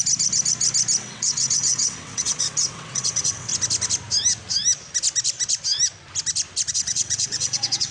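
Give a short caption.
Male olive-backed sunbird (sogok ontong) singing.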